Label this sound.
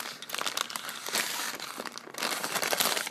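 plastic bag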